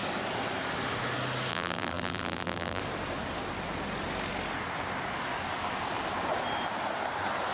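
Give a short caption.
Road traffic passing close by: trucks and cars driving past with engine and tyre noise.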